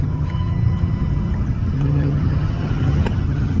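Pickup truck's engine running, heard from inside the cab, its pitch rising slightly around the middle and then holding steady.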